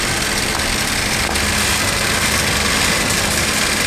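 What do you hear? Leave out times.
Oil sizzling quietly on a hot flat-top griddle.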